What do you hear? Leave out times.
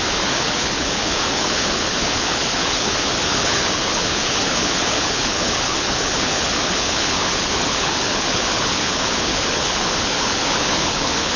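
Loud, steady rush of water from waterfalls and a mountain torrent pouring through a narrow rock gorge.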